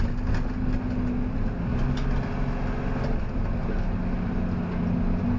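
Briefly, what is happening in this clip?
Semi truck's engine and road noise heard from inside the cab: a steady low drone with a few light clicks and rattles.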